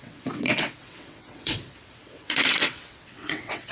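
Plastic felt-tip marker being picked up from a wooden desk and uncapped: a sharp plastic click, then a short scrape, with a few faint ticks near the end.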